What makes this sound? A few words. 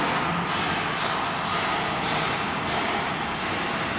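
engine room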